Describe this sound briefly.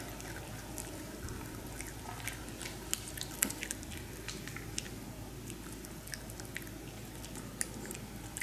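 Maltese dog chewing a dried pig-ear slice.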